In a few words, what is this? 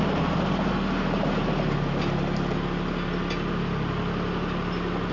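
tractor engine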